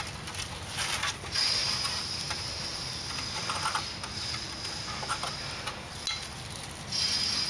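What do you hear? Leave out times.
Dry pine needles rustling and crackling as hands work a tinder bundle and scrape fire-plow char and a coal from a cedar slat into it, with scattered sharp snaps.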